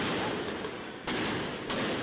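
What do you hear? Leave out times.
Aerial fireworks shells bursting overhead.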